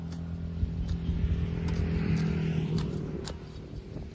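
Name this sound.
vehicle engine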